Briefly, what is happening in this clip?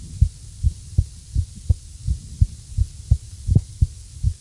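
Human heartbeat recorded close up.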